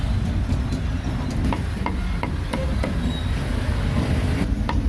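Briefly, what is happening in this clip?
Cleaver chopping roast meat on a wooden block.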